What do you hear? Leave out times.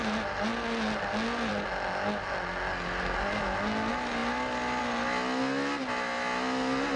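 BMW M3 rally car engine running hard at high revs, heard from inside the cabin.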